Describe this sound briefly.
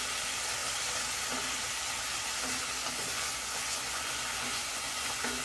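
Pieces of chicken breast sizzling steadily as they brown in hot oil in a nonstick pan, stirred and turned with a wooden spatula.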